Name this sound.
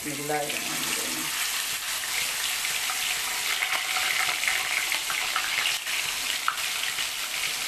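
frying meat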